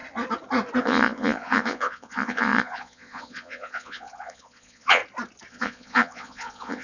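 A backyard poultry flock calling: a string of short, repeated clucks and squawks, with a lull a little past halfway and a few sharp taps just after it.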